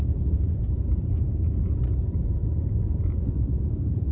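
Cabin noise of an Airbus ACJ319neo on its takeoff roll, heard from a seat behind the wing: a steady low rumble of the engines at takeoff power and the wheels running on the runway.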